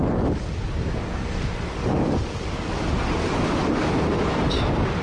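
Wind buffeting the microphone over waves washing against the rocks of a stone jetty, with a couple of louder surges near the start and about two seconds in. A brief high chirp comes near the end.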